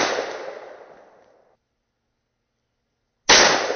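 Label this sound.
rifle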